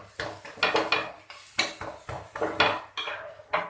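A metal spatula scraping and clinking against a nonstick tawa as a paratha is turned and lifted off, a string of short scrapes, about two a second.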